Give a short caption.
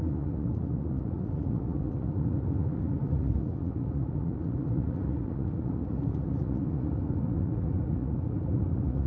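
Steady low rumble of road and engine noise heard from inside a moving vehicle travelling at speed.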